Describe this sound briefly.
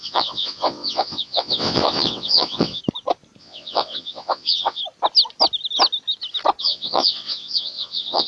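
A brood of young chicks peeping without pause in short, high, rapid cheeps, with a mother hen clucking low among them.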